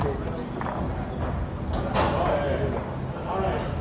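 Foosball table in play: a sharp knock of the ball being struck about two seconds in, with lighter clacks of ball and rods around it, over a background of voices.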